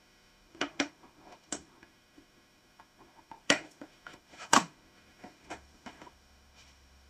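Multimeter test lead and probe wires being handled as a lead is plugged into the meter's COM jack: a scattered series of small plastic clicks and knocks, the two loudest about a second apart near the middle.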